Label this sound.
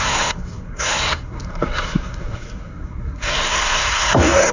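spray can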